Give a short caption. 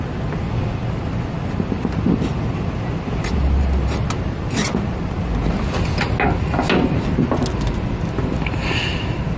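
Light, irregular clicks and taps of hand work with a soldering iron and solder wire on a TV's LED backlight strip connector, resoldering a joint that had no continuity. The taps come in a cluster late on.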